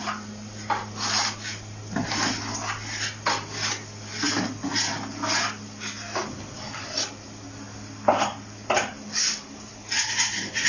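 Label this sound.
scraping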